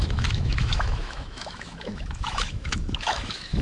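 Shallow seawater sloshing and splashing around rocks as someone wades and reaches among them, with heavy low rumbling buffets on the microphone during the first second and again near the end.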